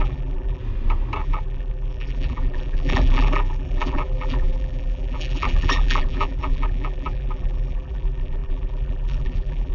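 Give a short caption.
Mini excavator's diesel engine running steadily, heard from inside the cab, with irregular clunks and clatters in groups as the bucket digs into soil and rubble.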